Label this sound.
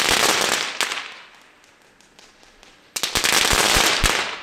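fireworks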